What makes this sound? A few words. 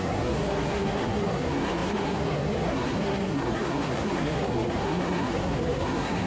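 train horn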